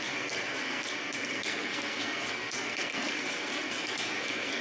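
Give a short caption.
Spoon stirring and whipping a thick yogurt masala in a glass bowl, with scattered light clicks of the spoon against the glass, over a steady background hum.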